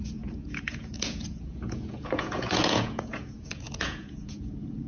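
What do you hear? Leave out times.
Felt-tip marker coloring on paper: soft, repeated scratchy strokes of the tip.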